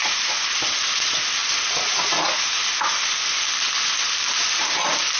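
A knife slicing cooked, cooled sausages on a cutting board, the blade knocking sharply on the board about five times, over a steady background hiss.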